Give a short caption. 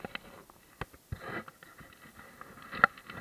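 Handling noise from fishing tackle close to the microphone: irregular sharp clicks and short rasping scrapes.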